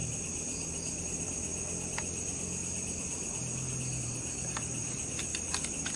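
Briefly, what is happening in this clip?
Night insects, crickets, trilling steadily in a continuous high-pitched chorus.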